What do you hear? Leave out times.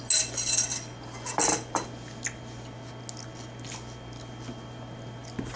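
A spoon clinking and scraping against a ceramic bowl while ice cream is eaten.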